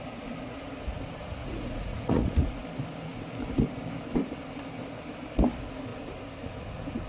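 Cardboard shoebox being handled, set down and turned over, giving several short dull knocks and taps, the loudest about two seconds in, over a steady background hiss.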